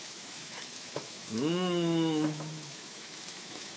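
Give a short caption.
Prawns sizzling steadily in a hot frying pan on a gas stove.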